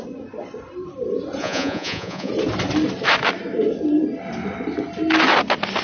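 Domestic racing pigeons cooing, low wavering coos repeated again and again, with a few short sharp noises among them.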